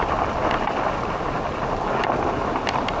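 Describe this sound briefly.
Mountain bike rolling over a gravelly dirt trail, heard from a camera on the rider: steady tyre noise with frequent sharp clicks and rattles.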